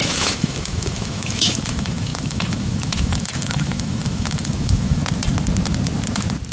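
Wood fire crackling, with irregular sharp snaps and pops over a low rumble that drops away near the end.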